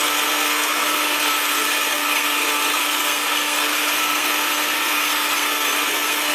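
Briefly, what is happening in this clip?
Countertop blender motor running, grinding graham crackers into crumbs.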